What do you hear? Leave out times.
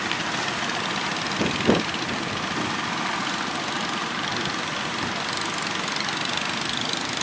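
Heavy surf breaking with a steady rushing noise, over the running engines of small outrigger fishing boats. A few low thumps stand out.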